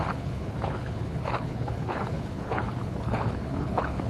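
Footsteps of a person walking at a steady pace on an outdoor path, about one and a half steps a second.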